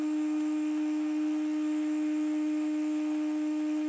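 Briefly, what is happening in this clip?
EveryGrow electric grain mill running steadily, its motor giving a constant hum while it grinds worm chow pellets.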